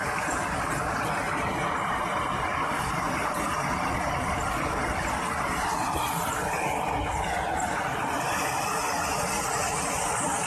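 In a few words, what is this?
flowing water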